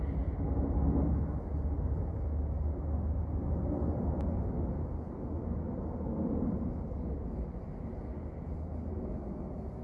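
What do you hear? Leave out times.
Steady low rumbling background noise with no distinct events, swelling slightly now and then.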